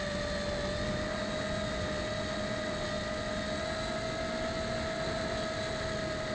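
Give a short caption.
Martian II FPV racing quadcopter's brushless motors and propellers whining steadily, recorded close-up from the onboard camera.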